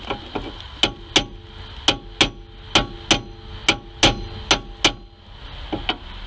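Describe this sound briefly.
Hammer blows on a steel punch held against a 2005 Honda Element's rear wheel hub.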